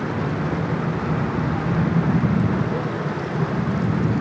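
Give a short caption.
Steady outdoor background noise: an even low rumble and hiss with no distinct events.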